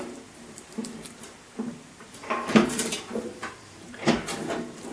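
Bead roller being worked along a large aluminum sheet: a series of irregular clunks and scrapes of the tool and the sheet metal, the loudest about three seconds in and another a little past four seconds.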